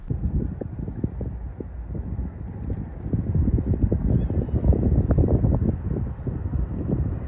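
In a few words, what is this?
wind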